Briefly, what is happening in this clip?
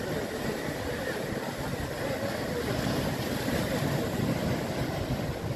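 Steady sea noise of surf washing along the shore, with wind rumbling on the microphone.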